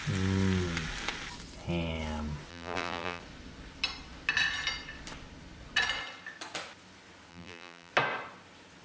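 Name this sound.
frying food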